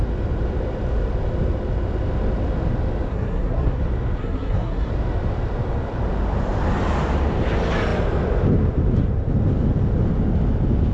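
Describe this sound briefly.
Car driving along a road: steady low rumble of road and wind noise.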